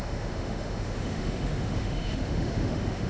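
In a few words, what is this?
vehicle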